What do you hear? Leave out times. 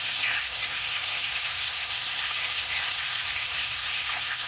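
Tempura batter deep-frying in hot oil: a steady, dense sizzling crackle, with a few sharp clicks scattered through it.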